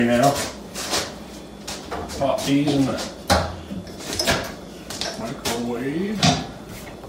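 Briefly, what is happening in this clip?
Over-the-range microwave oven.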